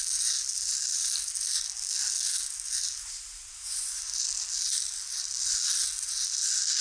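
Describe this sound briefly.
Hands massaging oiled skin at the back of the neck and hairline.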